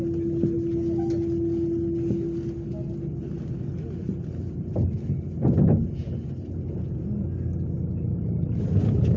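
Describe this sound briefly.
MAZ 103.562 city bus heard from inside the cabin.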